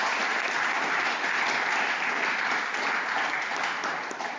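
Audience applauding a winning bid, tapering off near the end.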